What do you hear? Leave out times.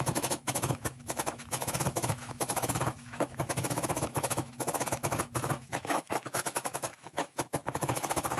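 Chef's knife chopping a red onion on a plastic cutting board: quick runs of sharp knife strikes on the board with crunching through the onion, in bursts with short pauses.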